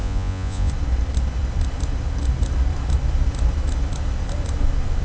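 A faint, quick run of computer mouse clicks, about three or four a second, as points are toggled hidden one after another. A low steady hum lies underneath.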